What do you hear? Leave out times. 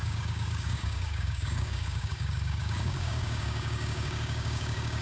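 Triumph Trident T160's three-cylinder engine ticking over steadily and nicely on its three freshly cleaned, re-jetted and synchronised Amal Concentric carburettors, running with the bell mouths off.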